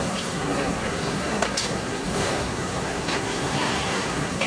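Commercial kitchen ambience: a steady rushing of ventilation noise with a few short sharp clinks scattered through it.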